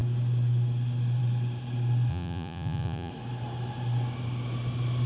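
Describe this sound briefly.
Guangzhou Metro Line 21 train pulling out of the platform into the tunnel. A low hum and a thin traction-motor whine are heard.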